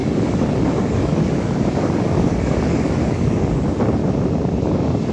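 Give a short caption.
Ocean surf breaking and washing up a sandy beach, mixed with heavy wind buffeting the microphone.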